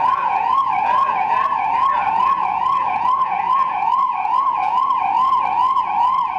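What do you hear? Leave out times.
Ambulance siren sounding continuously in a fast yelp.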